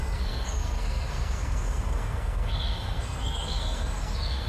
Av. Gabriel Fauré, Forest, Belgique - Parc Duden end of the day
About this place, I heard it was part of "Forêt de soignes" in the past (a big forest located in the south/south east of brussels). With time this parc became an enclave but offers an refuge for human and non-human. We are located higer than the rest of the city that we can have a good visual and sonique perception of it. We are surrounded by big old beech, and overhang a bowl, the rare leaves are found on small trees below, I'm asking me what will become this acoustic later.
Région de Bruxelles-Capitale - Brussels Hoofdstedelijk Gewest, België / Belgique / Belgien, 31 March, 20:16